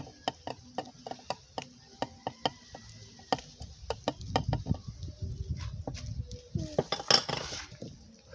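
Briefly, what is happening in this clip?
Kitchen dishes and utensils clinking and knocking.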